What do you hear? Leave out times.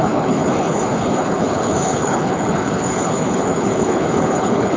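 Jet engines of a Singapore Airlines Airbus A330 at low taxi thrust: a steady rushing with a faint high whine.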